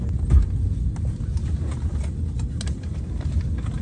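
Steady low rumble inside an Airbus A320neo's cabin on the ground, with scattered light clicks and rattles.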